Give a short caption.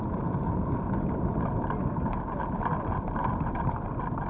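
Mountain bike rolling along a wet gravel and dirt road.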